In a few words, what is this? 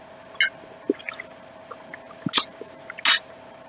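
lip smacking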